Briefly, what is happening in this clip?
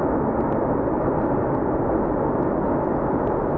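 Airbus A380's Rolls-Royce Trent 900 engines in reverse thrust during the landing rollout.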